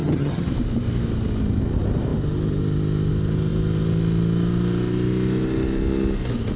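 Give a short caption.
BMW R1200GS boxer-twin engine running under way.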